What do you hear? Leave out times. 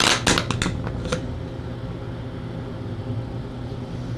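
Handling noise as the streaming camera is set down and adjusted.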